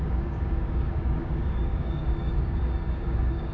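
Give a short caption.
Inside the cab of a Sanyo 6000 series electric train: a steady low rumble and electrical hum from the train's equipment as it creeps to a stop and stands at the platform.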